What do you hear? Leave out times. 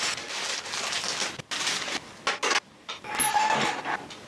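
Plastic parts bags crinkling as they are opened, with the clicks and taps of small parts and a screwdriver being handled, coming and going with short pauses.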